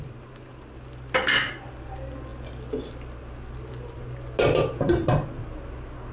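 Cookware clatter: a single sharp knock about one and a half seconds in, then three or four quick clinks near the end as a glass lid is set down onto a coated cooking pot, over a low steady hum.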